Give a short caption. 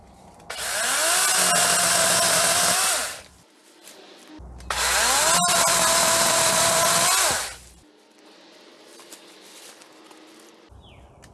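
DeWalt 20V MAX XR cordless battery chainsaw cutting through the woody stems of a small shrub at its base. It runs in about six bursts: the electric motor whines up to speed, holds a steady pitch through the cut, and winds down when the trigger is released.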